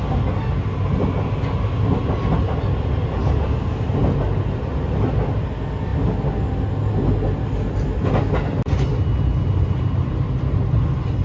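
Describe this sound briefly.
Running noise inside an E653 series 1100 electric limited-express train at speed: a steady low rumble of wheels on rail with scattered clicks from rail joints, under a faint steady whine from the Hitachi IGBT-inverter traction system.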